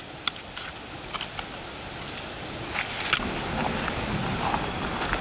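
Light clicks and crinkles from a thin, corroded sheet of aircraft aluminum being handled on rock, over a steady rushing noise that grows louder about two and a half seconds in.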